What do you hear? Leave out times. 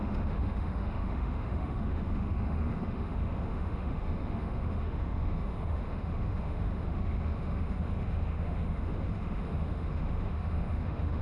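Steady rush-hour street noise: a low rumble of road traffic with wind on the microphone, and no single sound standing out.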